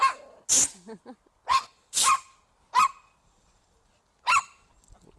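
Pomeranian barking at another dog, about seven short, high-pitched barks at irregular intervals. It is reactive barking that carries on after the other dog has gone.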